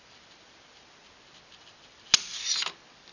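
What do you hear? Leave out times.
Mosin-Nagant rifle being worked by hand for a dry-fire trigger-pull test with a mechanical trigger gauge.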